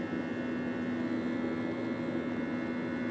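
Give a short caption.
Boeing 737-900's CFM56-7B turbofan engines heard from inside the cabin during the climb after takeoff: a steady drone with several steady humming tones.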